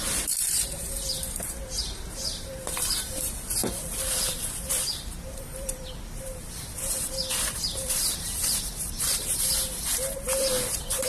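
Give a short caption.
Gloved hands working gritty potting mix and perlite around a succulent in a plastic pot: irregular scratching, crunching and rustling, with a few sharper taps and clicks.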